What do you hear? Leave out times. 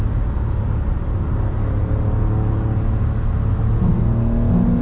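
Toyota Aygo's 1.0-litre three-cylinder petrol engine heard from inside the cabin, accelerating with its pitch rising in steps through the gears over steady road rumble.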